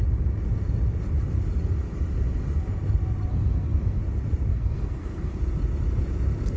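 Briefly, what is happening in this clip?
TVS Raider 125 single-cylinder motorcycle engine running under way, heard through heavy wind noise on the rider's microphone.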